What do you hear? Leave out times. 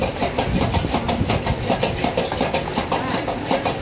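A steel ladle scraping and clanking rapidly against a wok as rice is stir-fried, over a steady hiss of sizzling and the gas burner's flame.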